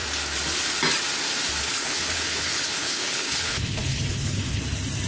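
Floured pork and sliced green peppers sizzling in a frying pan, stirred with a wooden spatula: a steady frying hiss, with a short click about half a second in and a fuller, lower sound from about three and a half seconds in.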